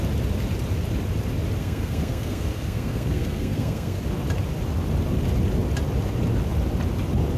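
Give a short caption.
Arriving thunderstorm.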